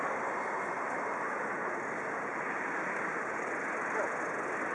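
Steady, even outdoor background noise with no distinct events: distant crowd and rail-yard ambience.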